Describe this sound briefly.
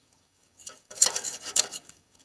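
Irregular light metallic clicks and short scrapes of a caliper being worked against injector rocker arms and springs.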